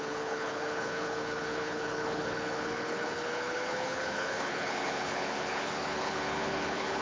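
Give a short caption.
The Rotax 532 two-stroke twin of an AC-4 gyrocopter running steadily while the craft taxis along the runway.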